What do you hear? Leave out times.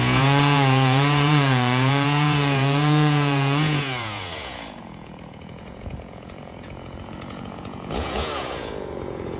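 Two-stroke chainsaw revving to full throttle in several bursts, its pitch wavering as the chain cuts through dead hackberry wood, and falling back to a low idle between cuts.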